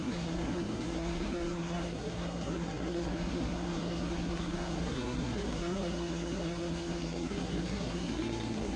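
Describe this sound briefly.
Aerolite 103 ultralight's engine and propeller running steadily at low power while taxiing.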